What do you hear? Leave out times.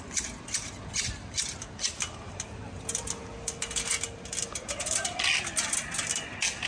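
Manual hedge shears snipping a conifer hedge.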